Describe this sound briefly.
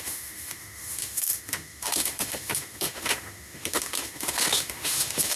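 Sliding-blade paper trimmer cutting a sheet of cardstock, with a scattering of sharp clicks and knocks from the cutter head and trimmer. There are short rustles of the stiff paper as it is moved.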